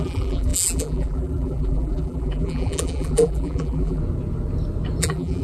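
Hand wrench clicking and clinking against the bolts of a seawater pump pulley as they are tightened: a few separate sharp metallic clicks, the loudest about half a second in, over a faint steady low hum.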